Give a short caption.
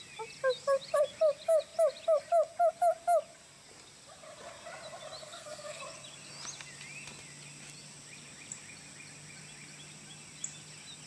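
Wild turkeys calling from the trees.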